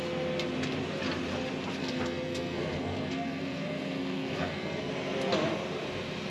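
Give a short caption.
Excavator engine and hydraulics running under load, heard from inside the cab, their pitch rising and falling as the machine works. Brush and limbs crack and clatter as they are loaded into a dump truck, with sharp cracks now and then.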